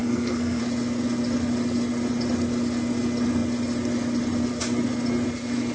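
Low, steady hum of an electric potter's wheel motor running while wet clay is being collared, with one faint click about five seconds in.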